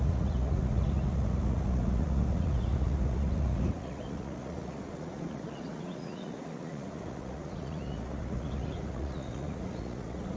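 A steady low rumble that drops away suddenly about three and a half seconds in, with faint bird chirps scattered over it.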